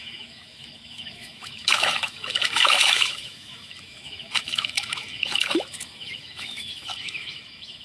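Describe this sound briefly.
Water splashing and sloshing in several short bursts as a fish thrashes at the surface.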